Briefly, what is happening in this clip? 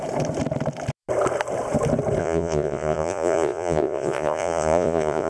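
Muffled, steady rush and slosh of water through an underwater camera's microphone as swimmers move through the water.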